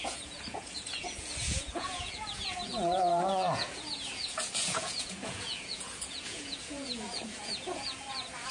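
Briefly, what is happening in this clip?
Domestic chickens calling: a run of short, falling peeps.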